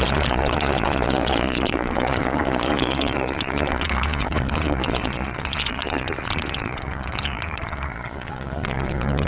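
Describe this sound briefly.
Wind rushing over the camera microphone of a moving scooter, over the scooter's engine and its tyres on a rain-soaked road in heavy rain. The noise is loud and steady throughout.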